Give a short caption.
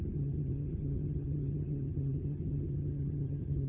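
Steady low rumble of a jet airliner's engines and rushing air, heard from inside the passenger cabin in flight, with a faint steady whine above it.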